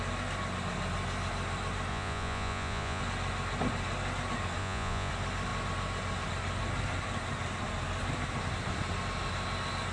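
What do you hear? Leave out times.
Diesel engine of a 2011 Bandit 4000T tracked stump grinder running steadily at idle: a low engine hum with a thin steady whine above it.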